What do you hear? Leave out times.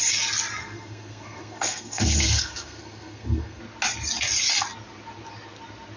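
Metal spoon stirring thick batter in a stainless steel bowl, scraping and clinking against the sides in irregular strokes.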